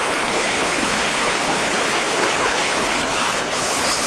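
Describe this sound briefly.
Rocky stream rushing steadily.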